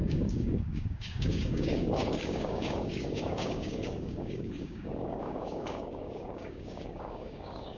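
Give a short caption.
Footsteps crunching on the gravel and leaf-litter floor of a brick underpass, a quick run of small clicks over a low rumble of wind on the microphone, fading gradually.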